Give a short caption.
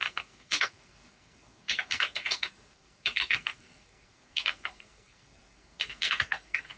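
Computer keyboard typing: short bursts of keystrokes separated by pauses.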